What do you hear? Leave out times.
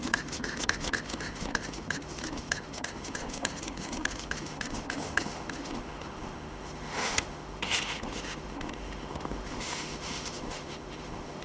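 Willcox & Gibbs single-thread chain-stitch sewing machine running.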